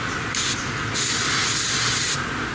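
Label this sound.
airbrush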